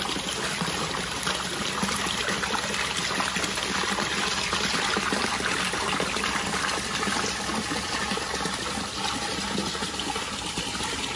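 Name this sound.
water pour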